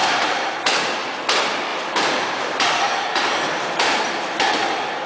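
Open-die forging hammer striking a red-hot steel shaft in a steady rhythm, a little under two heavy blows a second, each with a short metallic ring. The blows stop near the end.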